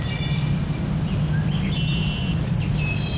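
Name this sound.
wood thrush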